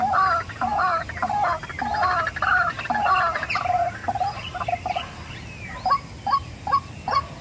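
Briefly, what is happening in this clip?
White-breasted waterhen calling.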